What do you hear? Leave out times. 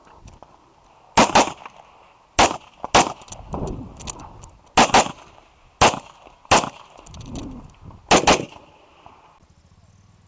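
Grand Power X-Calibur pistol firing strings of quick shots, with short pauses between strings.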